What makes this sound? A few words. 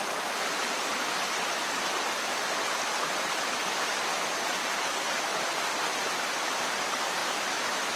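waterfall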